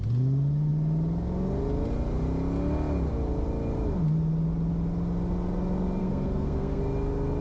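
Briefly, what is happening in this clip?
Ford 5.0 V8 in a fox body Mustang accelerating hard from a pull-out, heard from inside the cabin.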